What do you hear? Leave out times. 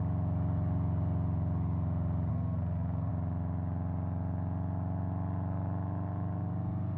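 2002 Subaru WRX wagon's turbocharged flat-four through an aftermarket Hyperflow exhaust, a steady boxer rumble at constant cruising revs.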